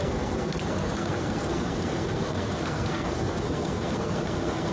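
Steady rushing of a shallow river flowing over rocks, with a few faint clicks scattered through it.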